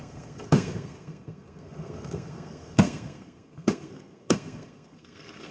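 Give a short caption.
Aerial firework shells bursting overhead.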